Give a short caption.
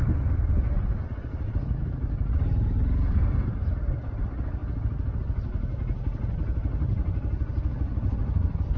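Motorcycle engine running under the rider with wind rushing over the microphone while riding.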